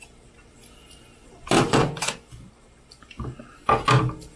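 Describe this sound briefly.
Chef's knife cutting on a wooden cutting board.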